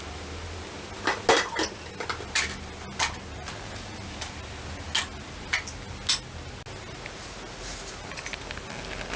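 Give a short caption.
Clatter of plastic toy dishes and utensils: about a dozen sharp clicks and clinks at uneven intervals.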